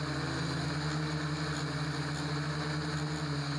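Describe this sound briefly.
Blade mQX quadcopter's motors and propellers, heard from a camera mounted on its frame: a steady buzzing whine of several close tones that wander up and down in pitch as the throttle changes in flight.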